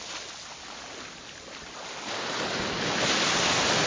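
Ocean surf washing around a wader, with a few small splashes early on; about two seconds in, a wave surges in with a rising rush that is loudest near the end.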